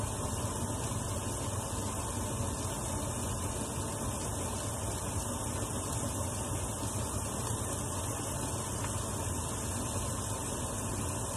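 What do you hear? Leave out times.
Onions and cherry tomatoes sautéing in oil in a frying pan over a gas burner, a steady sizzling hiss.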